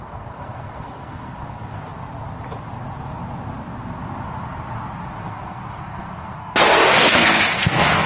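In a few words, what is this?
rifle shot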